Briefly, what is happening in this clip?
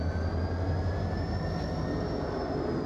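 Renfe class 333 diesel-electric locomotive 333.342 running on the yard tracks.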